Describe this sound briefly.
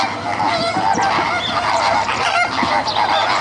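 A flock of greater flamingos honking, many calls overlapping in a dense chorus.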